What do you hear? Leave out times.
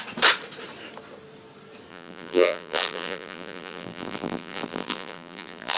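Toy foam-dart blaster being cocked and fired.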